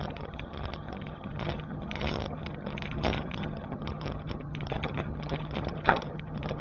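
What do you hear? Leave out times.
Riding noise from a bicycle on the move: wind rushing over the microphone and steady road rumble, broken by many small rattles and clicks.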